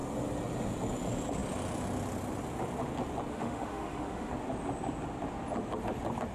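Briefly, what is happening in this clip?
Steady city street traffic.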